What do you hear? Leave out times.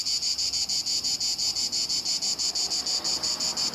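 Steady, high-pitched chorus of chirping insects.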